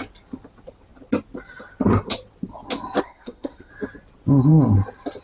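Small metal parts of a Smith-Corona electric typewriter clicking and rattling as the mechanism is worked apart by hand, with a knock about two seconds in.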